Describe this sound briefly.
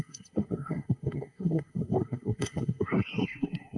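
Close handling noise from a hand rubbing and tapping at a webcam and microphone: irregular scraping, rustling and sharp clicks.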